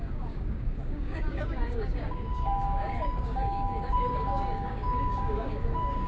Huangpu District, Shanghai - Line 10 (Shanghai Metro)
from South Shaanxi Road Station to Laoximen Station, Binaural recording, Zoom H6+ Soundman OKM II
Shanghai, China, 3 December 2013, 15:11